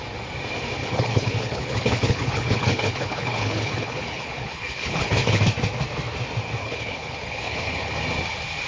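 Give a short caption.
Darjeeling Mail passenger train running on the line: a continuous rumble and rattle of coaches and wheels that swells and eases, with a steady thin high whine.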